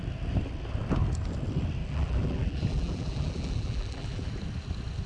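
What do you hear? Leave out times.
Wind buffeting the microphone of a bicycle-mounted camera as the bike rides along at speed, a steady low rumble.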